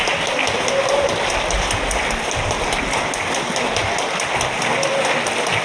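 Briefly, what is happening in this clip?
Audience applauding steadily in a concert hall.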